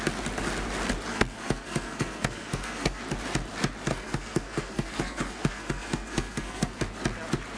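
A chamber full of people applauding. About one and a half seconds in, the scattered clapping falls into unison at roughly three claps a second.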